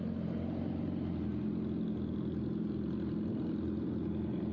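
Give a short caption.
BMW S1000RR's inline-four engine running steadily at low revs close to the microphone, its pitch holding even with no revving.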